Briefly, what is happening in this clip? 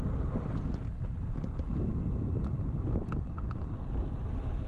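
Mountain bike riding fast over a dirt singletrack: steady wind rushing over the camera microphone and tyre rumble, with frequent short clatters as the bike rattles over bumps.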